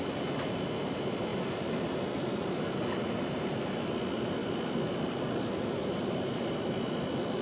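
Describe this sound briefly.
Portable forced-air torpedo heater running: a steady roar of its burner and fan, with a thin, steady high whine on top.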